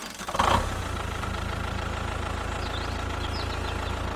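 Tractor engine coming in about half a second in, then idling steadily with a low, even hum.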